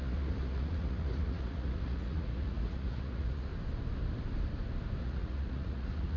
Morasko, field road near train tracks - power generators
(binaural) recorded a few meters away from two commercial power generators. sounds of the nearby sewage system construction site.